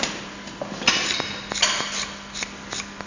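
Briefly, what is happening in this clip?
Hoof-trimming tools scraping and cutting at a cow's cloven hoof: a quick, irregular run of sharp clicks and rasping scrapes, with a faint steady hum underneath.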